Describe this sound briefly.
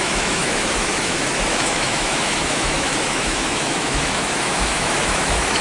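Steady, even rushing of water, unbroken and at one level throughout.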